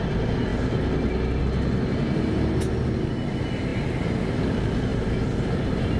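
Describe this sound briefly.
Steady engine and road noise of a moving vehicle cruising along a street, a constant low drone.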